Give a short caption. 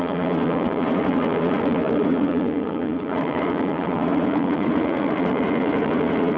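Heavy vehicle's engine running steadily.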